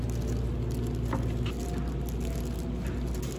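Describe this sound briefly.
Disposable plastic gloves rustling and crinkling as hands lay sliced cheese and ham onto a croissant sandwich.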